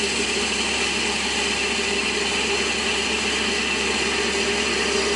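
Warco metal lathe running with the cutting tool taking a facing cut across a metal pulley's shoulder: a steady cutting hiss over the hum of the machine.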